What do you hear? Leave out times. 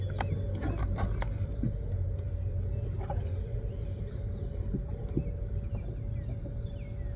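Small birds chirping on and off over a steady low rumble.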